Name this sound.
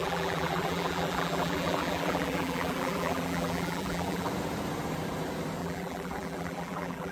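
tractor engine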